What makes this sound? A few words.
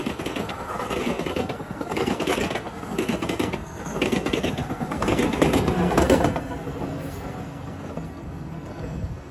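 train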